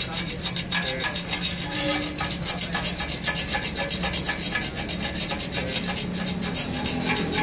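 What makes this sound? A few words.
chipping hammer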